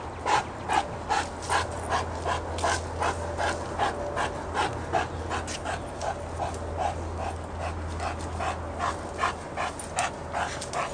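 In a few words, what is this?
dog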